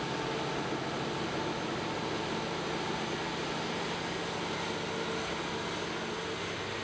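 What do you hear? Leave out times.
Freight train hauled by JR Freight DF200 diesel-electric locomotives passing on a curve: a steady low diesel engine drone, and the wagons clattering over the rail joints.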